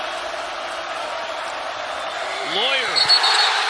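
Basketball arena crowd noise during live play, with a ball bouncing on the hardwood court. Near the end a voice shouts, and a short high referee's whistle stops play for a jump ball.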